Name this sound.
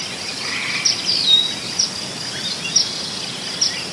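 birds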